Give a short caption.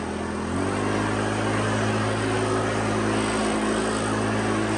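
Small petrol engine of a garden power tool running at a high, steady speed.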